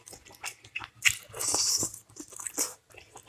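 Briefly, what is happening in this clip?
Close-miked eating: a person chewing and crunching through a meal of chicken curry with rice and raw sides.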